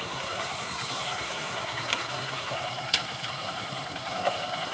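Honda motorcycle engine idling steadily, with two short clicks about two and three seconds in.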